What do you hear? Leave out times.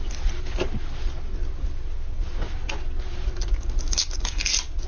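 Shell of a large cooked red prawn being cracked and peeled apart by hand close to the microphone: crackling and tearing.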